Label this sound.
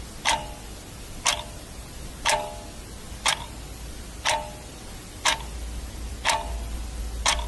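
clock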